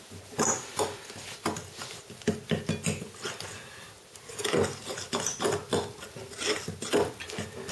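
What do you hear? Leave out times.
A fork beating flour and eggs in a bowl.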